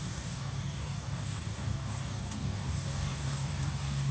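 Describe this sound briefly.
An engine running steadily, a low, even hum.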